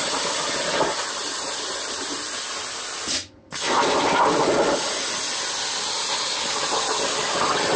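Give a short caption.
Plasma torch on a Langmuir Crossfire CNC table cutting 18-gauge sheet metal.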